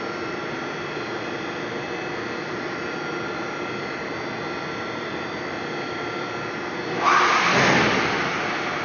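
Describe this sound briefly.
Steady hum of an air-conditioning plant room's running pumps and machinery, with several steady tones held throughout.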